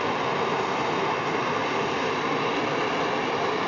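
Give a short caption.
AV-8B Harrier jump jet hovering, its Rolls-Royce Pegasus engine running as a steady, loud jet noise with a few faint constant whining tones in it.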